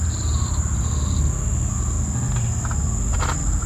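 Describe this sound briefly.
Insects shrilling in one steady high tone throughout, over a low rumble.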